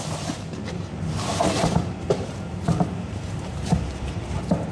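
Truck tyre and rubber inner tube being handled and shifted on paving: a scatter of about six short knocks and thumps with some rubbery rustling, over a steady low hum.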